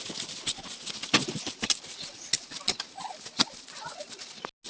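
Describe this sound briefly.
Hands kneading soft chapati dough on a tabletop: light pats and squelches, with a few sharper slaps or knocks.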